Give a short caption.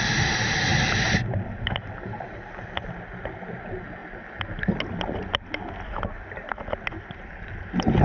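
A scuba diver's breathing heard underwater.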